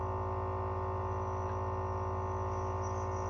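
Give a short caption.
Nebulizer air compressor running with a steady electric hum, driving air through the tubing to turn the liquid medicine into mist. A few faint clicks come through it.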